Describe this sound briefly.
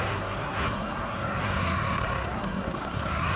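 Massey Ferguson 260 Turbo tractor's diesel engine working hard.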